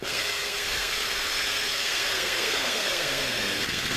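Enerpac PTW-series pneumatic torque wrench running up a nut: its air motor starts abruptly with a loud rushing hiss and whine, and the whine drops steadily in pitch over the last two seconds as the tool loads up toward its set torque.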